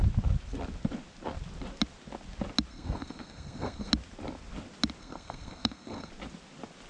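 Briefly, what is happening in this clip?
Footsteps crunching through dry fallen leaves, with irregular crackles and clicks.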